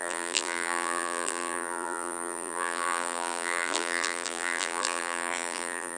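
Crows cawing faintly now and then, over a steady high hiss.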